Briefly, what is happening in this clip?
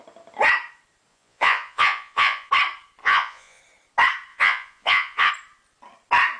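A small puppy barking at a spring door stopper: sharp, high barks in quick runs of several at a time, with short pauses between the runs.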